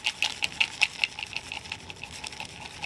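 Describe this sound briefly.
A cat eating from a bowl right by the microphone.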